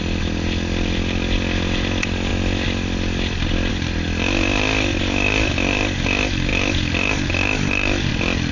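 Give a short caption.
Dirt bike engines running under way, the nearest one's pitch rising and falling again and again with throttle and gear changes.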